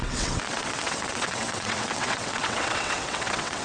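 Steady rain: an even hiss of falling drops with many small ticks of single drops striking. In the first half-second there is a low rumble that cuts off suddenly.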